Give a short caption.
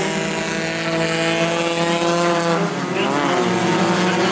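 A pack of four-cylinder dirt-track race cars accelerating together, several engine notes climbing steadily in pitch.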